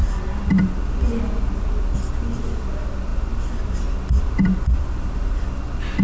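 A few sharp, scattered clicks from someone operating a computer, over a faint steady room hiss.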